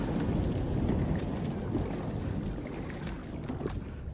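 Wind buffeting the camera microphone over the wash of sea water as a kayak is paddled, with small splashes and drips from the paddle blades.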